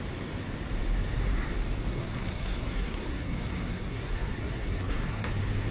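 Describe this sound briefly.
Steady rush of flowing river current, with a low rumble underneath.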